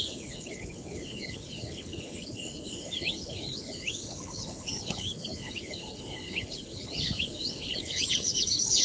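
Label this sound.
birds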